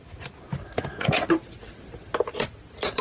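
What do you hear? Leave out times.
Irregular light clicks and taps of plastic parts and wires being handled and pressed into the opened housing of a Shark NV602UK power nozzle.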